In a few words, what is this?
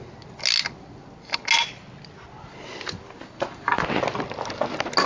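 ratchet wrench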